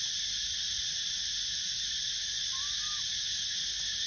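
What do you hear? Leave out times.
Steady high drone of a forest insect chorus.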